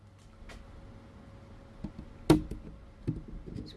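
Camera handling noise: a few faint clicks, then one sharp knock about two and a half seconds in, followed by a few lighter knocks.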